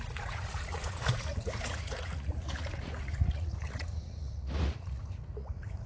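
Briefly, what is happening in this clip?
Pond water splashing, sloshing and trickling as young macaques paddle and scramble about, with many small splashes and one sharper splash late on, over a low steady rumble.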